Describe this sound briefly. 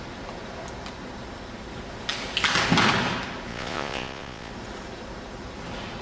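Many karateka moving through a kata together on a wooden gym floor.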